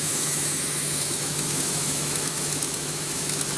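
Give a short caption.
N-gauge model electric train (KATO 221 series) running on track: a hissy rattle of wheels on rail with a steady low hum.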